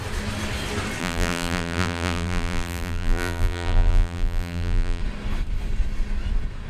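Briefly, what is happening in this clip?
Freight train of covered hopper cars rolling past close by, its wheels clacking over the rail joints over a low rumble.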